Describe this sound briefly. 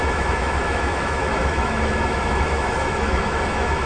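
Steady low rumble of a double-decker bus on the move, heard from inside on the upper deck.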